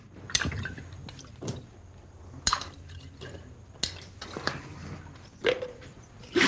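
Liquid poured from a plastic bottle onto a person lying on a bed: scattered drips and small splashes with a few light knocks, over a faint low hum.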